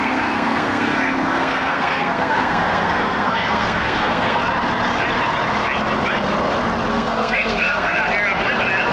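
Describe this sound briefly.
A pack of Ford Crown Victoria V8 race cars running together at speed on a dirt oval. It is a loud, continuous, mixed engine noise, with individual engine notes rising and falling as the cars pass.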